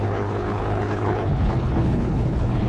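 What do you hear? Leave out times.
Honda X-ADV 750's parallel-twin engine through a full Akrapovic exhaust, pulling hard at highway speed. The pitch dips and rises again a few times as the throttle eases off and comes back on.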